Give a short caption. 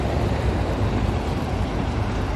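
Road traffic beside a tram stop: a steady rumble of passing cars and lorries.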